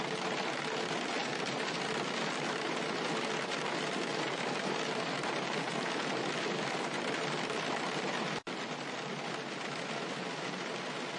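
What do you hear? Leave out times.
Steady rain pattering on a car's roof and windscreen, a dense patter of many small drops.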